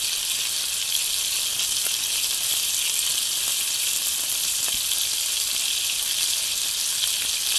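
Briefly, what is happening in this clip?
Bacon sizzling steadily in a skillet over an open wood fire, a constant frying hiss with the odd faint pop.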